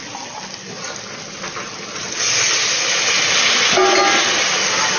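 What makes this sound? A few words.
sizzling food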